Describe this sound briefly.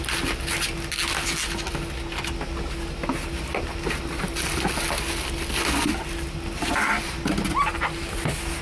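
Cardboard shipping boxes being cut open and unpacked: a box cutter slitting packing tape, flaps pulled back and packaging rustling, with scattered taps, scrapes and a few sharper knocks of cardboard.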